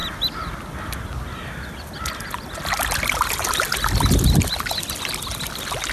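Common goldeneye ducklings calling with short, repeated peeps as they swim off. A brief low rumble about four seconds in is the loudest moment.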